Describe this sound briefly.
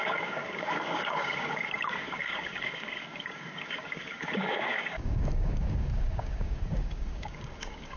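Underwater sound picked up by a GoPro in its waterproof housing: a continuous wash of gurgling water and bubbles as snorkelers swim.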